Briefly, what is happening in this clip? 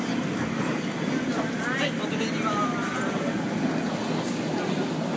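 Steady running noise inside a moving train carriage, with passengers chattering in the background.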